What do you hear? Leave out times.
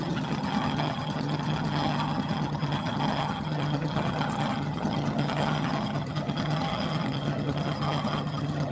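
Steam traction engine running as it drives slowly across a grass field, a steady low rumble.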